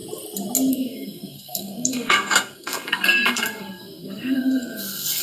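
A metal spatula and utensils clinking and scraping against a metal kadai while whole spices are tempered in oil, with a sharp clink a little over two seconds in and a ringing metallic clink just after three seconds. A steady hiss comes in near the end.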